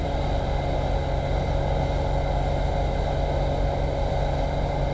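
Motorboat engine running steadily under way, with the rushing churn of its wake.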